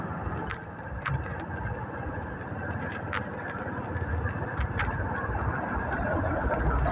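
Motorcycle traffic at a crawl, heard from a rider's machine: engines running among the surrounding motorcycles and vehicles, with an uneven low rumble on the microphone and a few sharp clicks.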